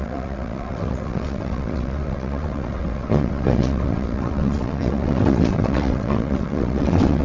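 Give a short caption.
Electric train running on the rails, heard from inside the front of the car: a steady rumble with repeated clacks as the wheels pass rail joints and points.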